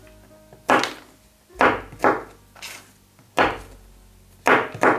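Kitchen knife chopping peeled almonds on a cutting board: about six sharp chops, unevenly spaced, each blade strike going through the nuts onto the board.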